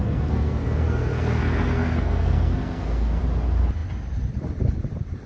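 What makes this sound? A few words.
traffic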